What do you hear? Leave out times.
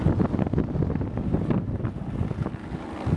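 Skis sliding and scraping over packed snow, with wind rushing over the microphone.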